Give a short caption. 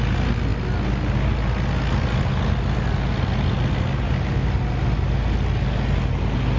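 An engine running steadily, a low, even drone that holds the same pitch throughout.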